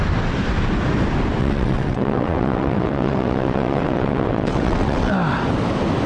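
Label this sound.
wind noise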